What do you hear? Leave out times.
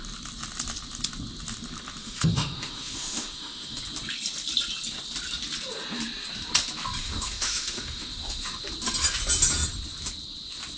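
Scattered clinks and knocks of pots and utensils.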